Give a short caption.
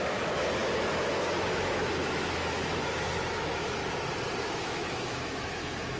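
Jet engines roaring.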